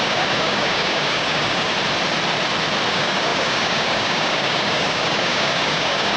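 Steady rushing of whitewater from the Aigir rapid on the Malyi Inzer river, an even noise with no breaks.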